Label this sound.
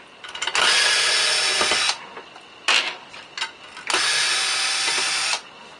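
electric screwdriver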